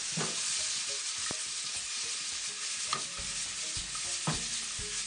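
Sliced onions and tomatoes sizzling in olive oil in a frying pan, stirred with a wooden spatula that knocks and scrapes against the pan now and then.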